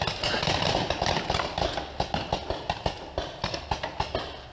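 Footsteps moving quickly through dry leaf litter and twigs: a run of irregular crunches and snaps, several a second.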